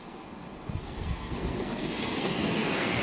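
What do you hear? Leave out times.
Small waves breaking and washing up the beach.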